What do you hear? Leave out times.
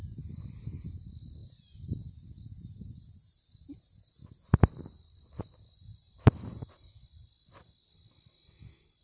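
Field insects chirping steadily in a fast pulsing trill.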